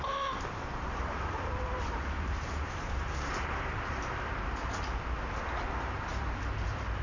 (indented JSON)
{
  "title": "Les poules de la cave40",
  "date": "2010-09-16 16:31:00",
  "description": "Le repas des poules à la cave40\nBourges\nMais où est Camille ?",
  "latitude": "47.08",
  "longitude": "2.39",
  "timezone": "Europe/Paris"
}